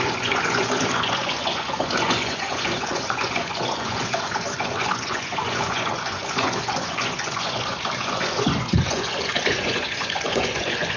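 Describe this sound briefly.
Aquarium water running and trickling steadily.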